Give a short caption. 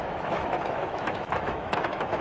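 Severe thunderstorm: strong wind buffeting the phone's microphone with heavy driving rain. It makes a loud, constant rushing noise with an uneven low rumble and many crackling pops throughout.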